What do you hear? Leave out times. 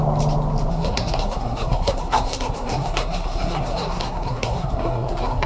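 Fillet knife cutting through a sheepshead's scales and skin along the head and back, making scattered light clicks and scrapes over a steady low hum.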